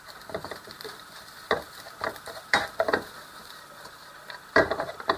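Spatula scraping and knocking in a non-stick frying pan as fried rice is stirred and broken up, in irregular strokes with a quick run of them near the end.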